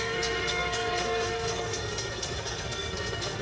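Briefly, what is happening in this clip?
Railroad crossing warning bell ringing steadily and fast, as the crossing signals flash for an approaching train.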